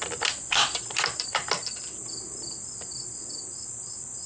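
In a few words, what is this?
rifle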